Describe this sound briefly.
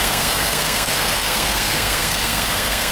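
Heavy torrential rain falling steadily on a palm-thatch roof, water pouring off the fronds in a dense, even hiss.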